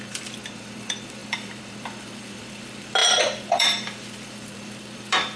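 A spatula scraping chopped mushrooms out of a glass bowl and stirring them into a creamy sauce in a skillet. Light taps and scrapes run throughout, with two sharper clinks about three and three and a half seconds in and one more about a second and a half later.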